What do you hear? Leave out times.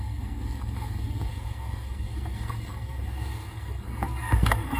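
Bow wave of a sailboat under motor rushing and splashing along the hull.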